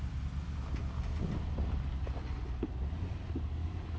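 First-generation Toyota Sequoia's 4.7-litre V8 running at low revs as the SUV crawls slowly up a rocky trail, a steady low rumble with a few brief sharper sounds about midway.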